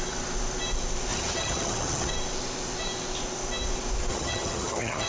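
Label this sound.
patient monitor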